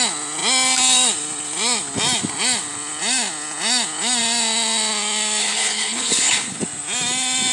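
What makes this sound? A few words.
RC nitro engine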